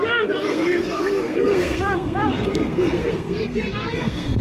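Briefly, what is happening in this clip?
Indistinct shouts and calls of players and spectators around an outdoor amateur football pitch, short scattered voices throughout.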